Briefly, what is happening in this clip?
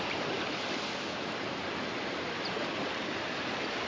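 Ocean surf: a steady rush of waves breaking and washing up a beach.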